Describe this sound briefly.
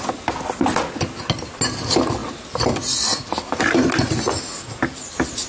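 Stick (arc) welding: the electrode arc crackling and spitting in irregular bursts.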